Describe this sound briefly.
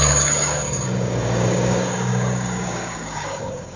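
Diesel engine of a 4x4 palm-oil truck running under load as it pulls through deep mud.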